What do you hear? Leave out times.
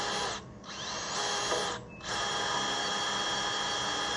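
Electric drill boring out a broken bolt in a threaded hole: the motor starts in a few short bursts, one winding up in pitch.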